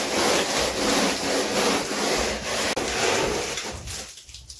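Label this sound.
plastering float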